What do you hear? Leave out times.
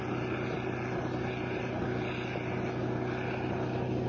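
Small petrol engine of a rail-welding preheating unit running steadily, under the hiss of the preheating torch flame at the rail gap.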